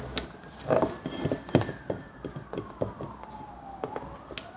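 A faint siren wailing, its pitch falling slowly and then rising again near the end. Over it come scattered light clicks and knocks from a plastic doll and toy bottle being handled.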